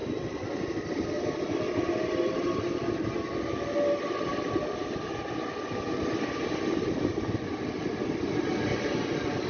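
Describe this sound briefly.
Great Western Railway Hitachi Intercity Express train running past.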